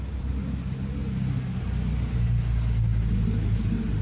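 A low engine rumble from a motor vehicle nearby, growing louder in the second half and easing off at the end, as of a vehicle going past.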